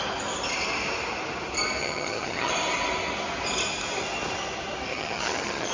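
Badminton play: sports shoes squeaking on the court floor, with many short, high squeaks throughout, and a few sharp racket hits on shuttlecocks, in an echoing hall.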